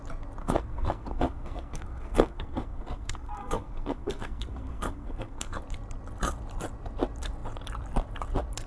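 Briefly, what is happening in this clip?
Chewing and crunching of crispy fried chilies and chaoshou wontons: many small crisp crunches.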